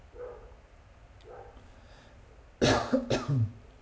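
A person coughing: a short bout near the end, one loud cough followed by a couple of smaller ones.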